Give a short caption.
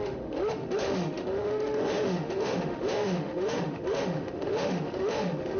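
Formula racing car's engine running at a fast idle.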